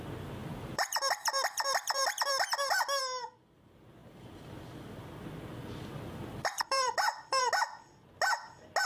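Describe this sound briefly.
Rubber chicken squeaky toy being squeezed.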